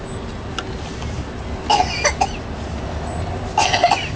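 A person's voice: two short bursts about two seconds apart, over a steady low background hum.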